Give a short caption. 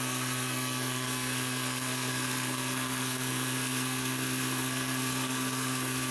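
Car engine with a Weber 32/34 DMTL two-barrel carburettor running cold at a low, steady idle.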